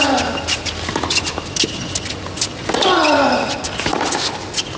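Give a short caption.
Tennis ball struck by racquets and bouncing on a hard court.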